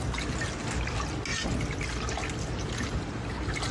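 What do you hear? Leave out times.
Grain alcohol pouring and splashing from two upturned bottles onto lemon peels in a stainless steel pot, with a few sharp clicks along the way.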